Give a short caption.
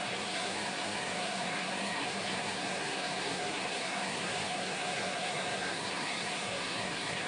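Steady electrical hum of running aquarium equipment, an air pump and filter, with an even hiss of the rising air bubbles over it.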